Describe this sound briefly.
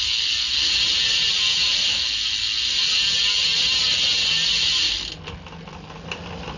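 Rear freehub of a Superteam full-carbon road wheel buzzing as the wheel spins freely: a fast, steady ratchet of the pawls.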